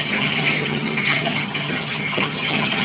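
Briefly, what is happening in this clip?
Diesel fuel trickling and splashing in a steady stream out of the tilted in-tank fuel pump assembly of a VW Passat TDI, draining from the pump's reservoir back into the fuel tank.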